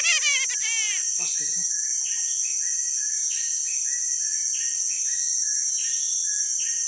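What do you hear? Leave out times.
Steady, high-pitched drone of rainforest insects.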